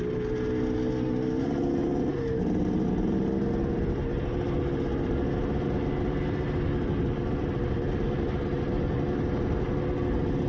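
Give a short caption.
Two-stroke dirt bike engine under way, its pitch rising and falling repeatedly as the throttle is opened and closed and the gears change.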